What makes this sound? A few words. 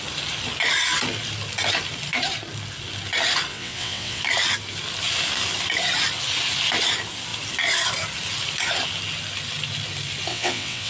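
stir-frying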